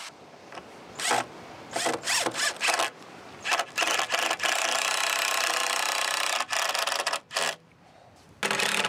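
Wood being cut with a saw: a few short scraping strokes, then one long steady cut of about three seconds, and a last short stroke near the end.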